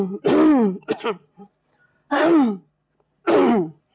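A person's voice giving a run of loud, short cries without words, each sliding down in pitch, with short gaps between them.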